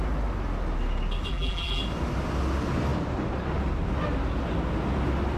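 City bus engine running and road noise, heard from inside the moving bus, with a brief high-pitched tone about a second in.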